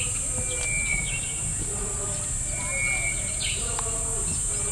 Tusimpe All Souls, Binga, Zimbabwe - soldiers passing...
…soldiers passing by Tusimpe Mission in early morning…